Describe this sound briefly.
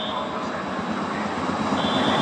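Freight train of container wagons passing close by, a steady loud rumble with regular clicks of wheels over rail joints.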